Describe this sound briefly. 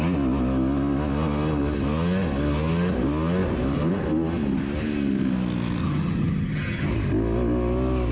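Dirt bike engine, heard from on board, revving up and falling back over and over as the rider works the throttle and gears around a motocross track.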